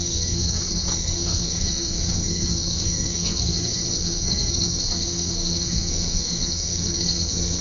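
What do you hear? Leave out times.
Steady high trilling chorus of night insects.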